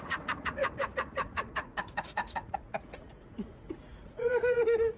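A person laughing in a long run of quick "ha-ha" pulses, about seven a second, fading away over about three seconds. Near the end, a short, high, wavering voiced sound.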